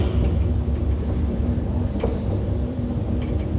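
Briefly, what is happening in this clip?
Old Hissen AB elevator car travelling in its shaft: a steady low hum and rumble.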